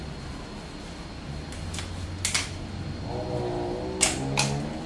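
A few sharp clicks and knocks of kitchen items being handled at the counter, with a low pitched tone under them from a little past halfway.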